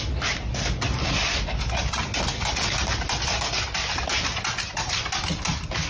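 Dog's claws clicking on a laminate floor as it walks: a faint, irregular run of light taps, several a second.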